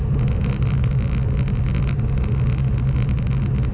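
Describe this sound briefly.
A motor vehicle's engine running at a steady, even speed, with road and wind noise, as heard from inside or on the vehicle.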